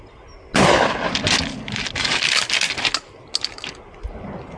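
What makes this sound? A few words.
shotgun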